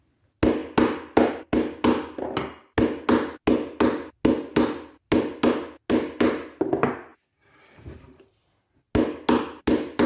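Repeated blows on a steel hollow punch driving holes through leather, about three strikes a second, each with a short ring. The strikes stop for a couple of seconds past the middle, then start again.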